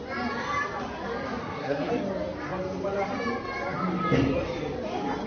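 Several people talking over one another at a restaurant table, with children's voices among them, against the general chatter of the dining room. A louder voice stands out about four and a half seconds in.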